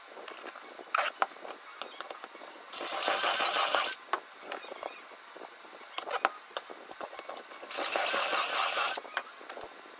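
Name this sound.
cordless drill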